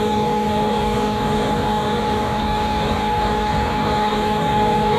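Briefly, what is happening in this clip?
Steady electrical hum made of several unchanging tones over a low background hiss.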